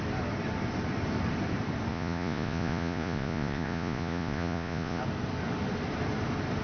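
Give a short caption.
Steady cabin noise of a Boeing 767-200ER airliner on approach, heard from a window seat over the wing: engine and airflow noise with a constant hum tone running through it.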